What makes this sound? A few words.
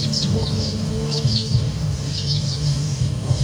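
bird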